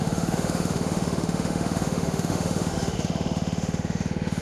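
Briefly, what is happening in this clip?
Small gasoline engine of a belt-drive 7.5-inch-gauge ride-on locomotive running steadily as the locomotive travels along the track.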